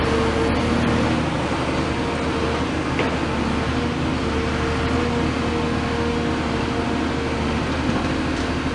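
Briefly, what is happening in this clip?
Caterpillar 336F excavator's Cat C9.3 diesel engine running steadily under working load, with a steady hum whose pitch wavers slightly as the long-reach demolition arm is worked.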